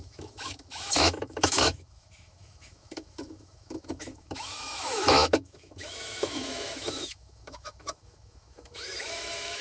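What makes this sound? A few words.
cordless drill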